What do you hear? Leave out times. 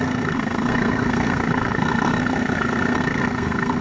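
Off-road vehicle engines running steadily while riding a rough dirt track, with a sport quad bike (ATV) just ahead; the engine note holds an even pitch with small rises and falls.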